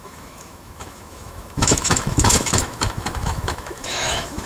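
A boy's bare feet and hands thudding on a trampoline mat: a quick run of knocks and thumps starting about two seconds in, after a quiet start.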